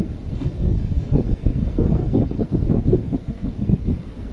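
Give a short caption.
Wind buffeting the microphone: a low rumble that comes in several gusts, swelling and fading.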